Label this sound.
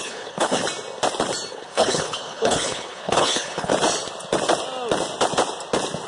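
gunfire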